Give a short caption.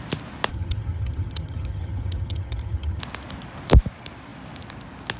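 Wood fire crackling in a small fire stand: frequent sharp, irregular pops and snaps.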